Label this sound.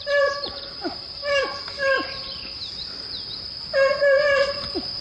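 dog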